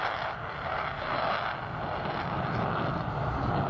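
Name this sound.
jet engine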